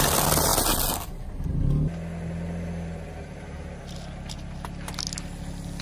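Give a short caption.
Car tyre rolling over a pile of crunchy hollow sticks.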